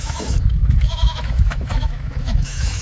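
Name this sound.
goat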